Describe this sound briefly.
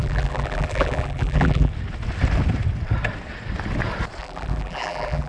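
Mountain bike descending rough dirt singletrack: tyres rolling and the bike rattling, with many scattered clicks and knocks over the bumps, under a constant low rumble of wind on the microphone.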